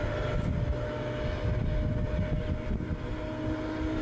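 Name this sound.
crop sprayer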